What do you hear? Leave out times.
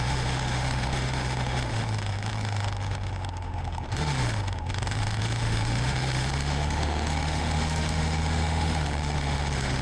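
Off-road motorcycle engine heard on board, running under load, its pitch rising and falling again and again as the throttle opens and closes and gears change, over a steady rushing noise.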